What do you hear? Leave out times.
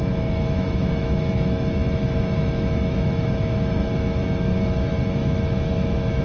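Cabin noise of an Airbus A319 in flight: a steady engine drone heard from inside the cabin. It is a dense low rumble with several steady hum tones above it, unchanging throughout.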